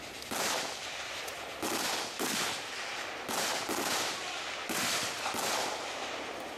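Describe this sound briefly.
Several rifles fired in single shots on a firing range.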